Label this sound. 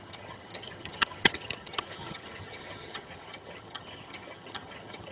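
mantel clock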